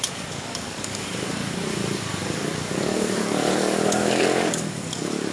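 A motorcycle engine passes, growing louder to a peak about four seconds in and then fading. Spoon and fork click and scrape on a ceramic plate throughout.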